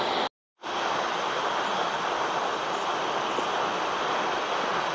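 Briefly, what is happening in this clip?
Small waterfall spilling over a stone weir into a pool.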